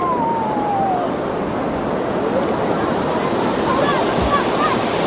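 Steady rush of water washing like small waves at a shore. A single falling whistle-like call comes near the start, and a few faint short chirps come in the second half.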